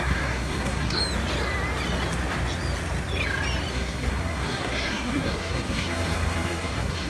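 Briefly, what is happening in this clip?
Steady low drone of a shrimp trawler's diesel engine running, with many short bird chirps and whistles over it.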